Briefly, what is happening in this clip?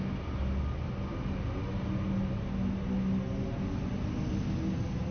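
Electric suburban train in an underground station: a steady hum under a loud hiss.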